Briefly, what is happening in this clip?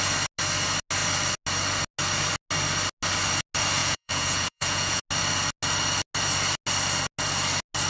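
Heavy truck engine running steadily, with a constant low hum and a steady whine, as from a fire engine running its pump.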